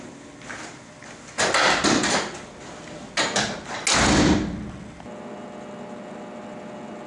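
Light knocks and thuds of someone getting up and moving, a cluster of sharp knocks, then a few clicks and a wooden door slamming shut about four seconds in, its bang ringing out for about a second. A faint steady hum follows.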